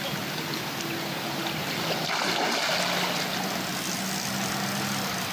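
A hooked grass carp splashing and thrashing at the water's surface, one short splash about two seconds in, over a faint low hum.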